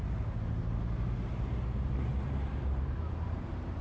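Steady low rumble of wind buffeting the microphone while the camera moves through open air.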